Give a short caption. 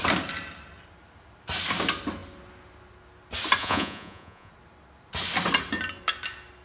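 Semi-automatic tube filling and sealing machine cycling.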